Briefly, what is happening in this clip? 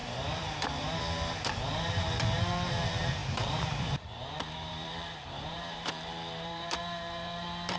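Hand hoe chopping into stony soil in regular strokes.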